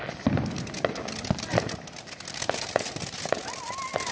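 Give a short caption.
Ground fountain firework spraying sparks, crackling with many sharp pops scattered irregularly throughout.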